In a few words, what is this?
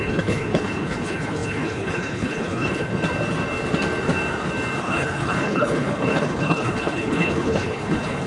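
passenger train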